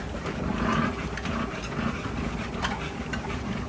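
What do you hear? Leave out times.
An American bully panting as it walks on a running treadmill, over the steady hum of the treadmill's motor and belt, with scattered light taps.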